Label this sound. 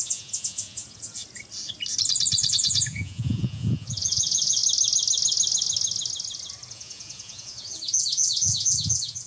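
songbird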